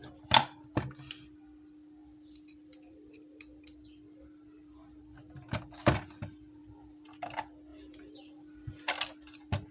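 Plastic radio casing handled and fitted with screws: scattered clicks and knocks of plastic and small metal parts, the loudest about half a second, six seconds and nine seconds in, over a steady low hum.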